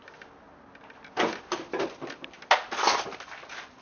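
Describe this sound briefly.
Footsteps crunching and scuffing over debris on a littered floor.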